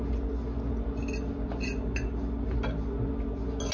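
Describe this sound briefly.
A few sharp clicks and clinks of kitchen utensils and handling.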